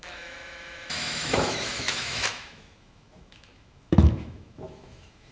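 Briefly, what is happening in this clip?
Cordless drill spinning up.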